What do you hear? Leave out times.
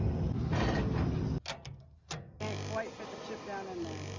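John Deere 9870 STS combine running close by.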